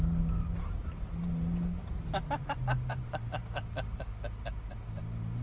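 BMW 1 Series (E8X) engine heard from inside the cabin while being driven hard; its note holds, drops in pitch about halfway through, then climbs again near the end. A man laughs in the middle.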